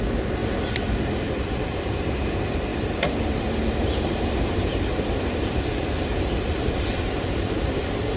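Steady low outdoor background rumble beside the track, with no train passing. It carries a couple of short, sharp high ticks about a half and three seconds in, and a few faint high chirps.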